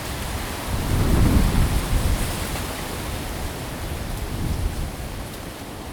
In the woods, Birds singing, the wind
Zoom H2n MS +XY
Lüdao Township, Taitung County, Taiwan, 30 October 2014